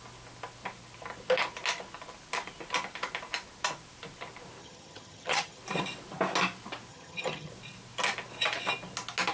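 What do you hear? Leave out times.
Scattered small clicks and taps of fingers handling a small screw and the cover plate of a food mixer, the screw being backed out and started again after it felt cross-threaded.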